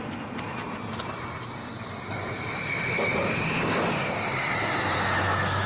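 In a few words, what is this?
jet engine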